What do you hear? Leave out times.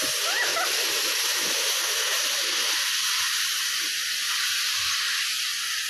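Paddy (unhusked rice) pouring in a steady stream from a sack onto a concrete roof.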